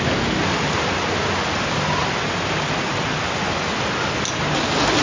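Steady, even hiss of background noise, with a couple of faint clicks about four and a half seconds in and the hiss growing brighter and slightly louder near the end.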